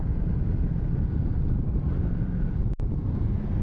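Motorcycle engine running at a steady pace under constant wind rush on the camera microphone while riding. There is a split-second drop to silence just before three seconds in.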